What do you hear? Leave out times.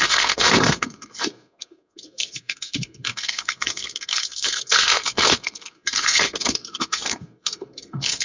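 Foil trading-card pack wrappers being torn open and crinkled, a dry crackling rustle that comes in several bursts separated by short pauses.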